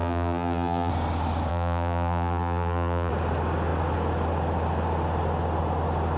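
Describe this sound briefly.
Mobility Dipper 4x4 loader's engine running steadily right beside the microphone as the loader drives, a constant low drone with no revving.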